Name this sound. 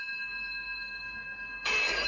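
telephone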